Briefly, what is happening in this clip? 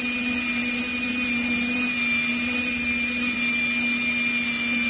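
Cordless drill running steadily with a buffing wheel in its chuck, polishing a small brass oil can held against the spinning wheel; a steady motor whine.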